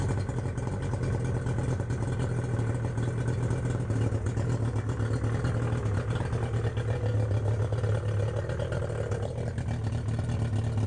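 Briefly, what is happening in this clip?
Yamaha 90 hp three-cylinder two-stroke outboard engine running steadily on a water hose supply, a test run to check that the newly replaced water pump impeller is pumping cooling water.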